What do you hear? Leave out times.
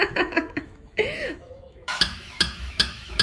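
Battery-operated walking toy dog stepping across a hard floor.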